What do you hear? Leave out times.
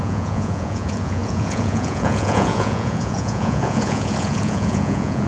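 Wind buffeting the microphone over water lapping, with a steady low hum underneath and a few splashes as a double-bladed kayak paddle dips into the creek.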